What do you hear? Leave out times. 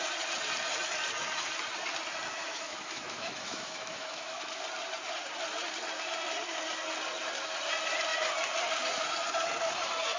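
Radio-controlled racing boats running flat out, their small engines giving a steady high-pitched whine over the sound of the hulls on the water.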